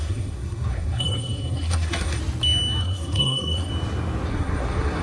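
Levoit air purifier's touch control panel beeping three times as its buttons are pressed, each a single high, steady beep, over a low steady hum.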